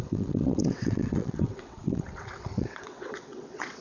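Footsteps crunching on gravel, dying down about three seconds in.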